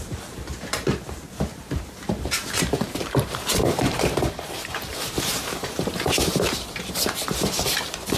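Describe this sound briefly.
Two puppies play-fighting: scuffling.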